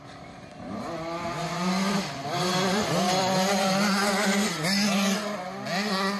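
Two 50cc two-stroke kids' dirt bikes, a KTM SX50 and a Husqvarna TC50, coming in about half a second in and passing close by. Their engines rev up and down with the throttle, loudest around the middle as they go past.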